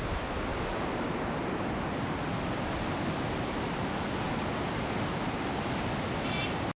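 Loud, steady rushing noise of a moving vehicle, road and wind noise together, which cuts off suddenly about six and a half seconds in.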